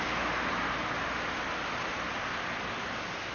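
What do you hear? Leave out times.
A car passes on a wet road.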